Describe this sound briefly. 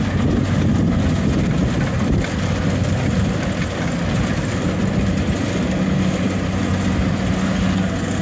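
Kubota DC70 Plus rice combine harvester running under load while cutting and threshing.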